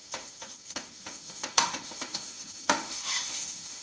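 A spatula stirring and scraping a thick coconut laddu mixture round a nonstick kadhai, with a light sizzle underneath and two sharper strokes of the spatula on the pan near the middle. The mixture has cooked down to a dough that leaves the sides of the pan, the sign that it is ready.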